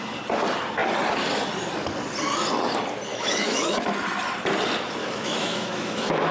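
RC monster truck driving on a concrete floor and over plywood ramps: its motor whines, rising and falling in pitch in the middle, and there are several sharp knocks and clatters as the truck hits and lands off the ramps, one of them as it climbs a ramp about four seconds in.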